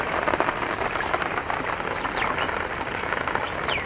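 Floodwater gushing and splashing as it pours into a mesh fishing net, a steady crackling rush of water. A few short chirps sound over it from about halfway.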